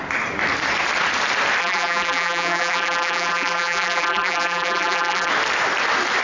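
Audience applauding: clapping breaks out suddenly just after the start, swells within a second and then goes on steadily.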